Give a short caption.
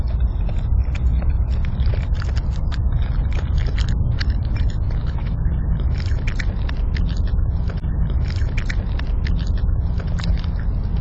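Raccoon chewing and crunching leftover chicken scraps close to the microphone: a busy run of small wet clicks and crunches over a steady low hum.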